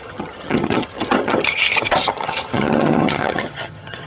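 Car keys jangling and clicking as a key is worked in a car's rear tailgate lock. There are several sharp clicks in the first two seconds, then a longer burst of noise about three seconds in.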